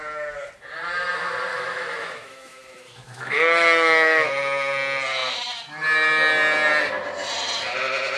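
A run of long, wavering bleating calls from livestock, about a second each, one after another with short gaps. The loudest comes about three and a half seconds in.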